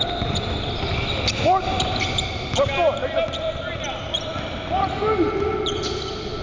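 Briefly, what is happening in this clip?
Basketballs bouncing on a hardwood gym floor during a game, with a run of sharp impacts, mixed with players' voices calling out, all echoing in a large gym.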